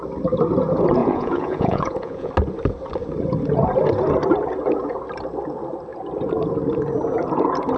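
Scuba regulator exhaust heard underwater: the diver's exhaled bubbles gurgling in swells about every three seconds, with a sharp click about two and a half seconds in.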